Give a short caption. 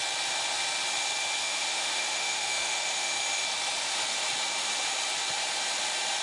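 Electric drill spinning a double-bladed drywall beater paddle in a bucket of Seacast pourable transom compound, running steadily with a whine.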